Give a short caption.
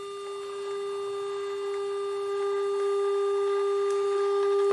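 A Philips 14CN4417 CRT television's speaker plays a steady 400 Hz sine-wave test tone picked up from a test transmitter.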